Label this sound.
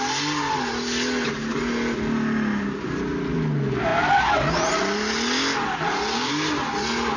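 drift car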